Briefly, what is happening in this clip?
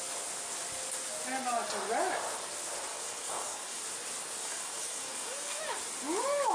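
Aviary misting nozzles spraying with a steady high hiss, while pet parrots give short warbling, pitch-bending squawks and chatter now and then.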